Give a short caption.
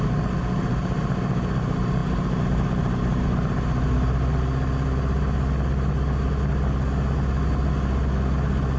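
Beechcraft Musketeer's piston engine and propeller droning steadily in the cockpit on final approach.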